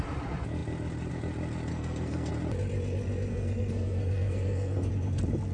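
Tractor engine running steadily under load, driving a vacuum slurry tanker's pump to suck water up from a puddle. About three seconds in, the engine note steps up and gets a little louder.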